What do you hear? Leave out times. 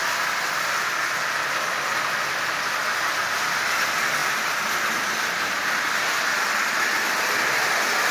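Marx 898 toy train locomotive running on tinplate three-rail track: a steady whirring and rolling of its motor and wheels.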